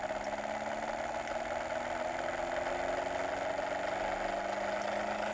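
Homemade two-coil Thomas pulse motor running at 15 volts: the aluminium rotor spins with a steady whirring buzz, its pitch slowly rising as it gathers speed.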